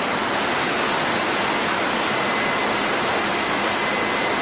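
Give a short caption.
Steady, loud machinery noise of a running ship's engine room, with a few steady high whines over a dense hiss, from the pumps, generators and fans running together.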